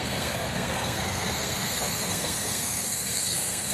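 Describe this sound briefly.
A CSX ES44AH diesel-electric locomotive passes close.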